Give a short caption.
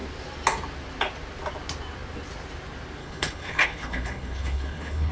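Sharp, irregular metal clicks and taps as bolts and parts are fitted into the steel frame of an adjustable incline weight bench by hand.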